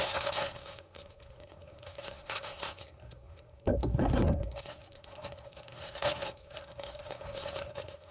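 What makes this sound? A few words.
plastic bag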